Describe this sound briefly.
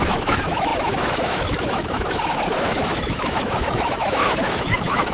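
A dense, chaotic din of many short sound clips playing over one another at once, with no single sound standing out and scattered clicks and pops through it.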